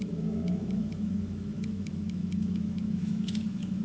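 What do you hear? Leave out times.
A steady low hum from a running machine, with a few faint light clicks as copper rounds are handled.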